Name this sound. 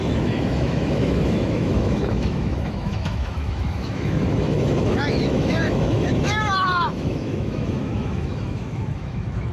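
roller coaster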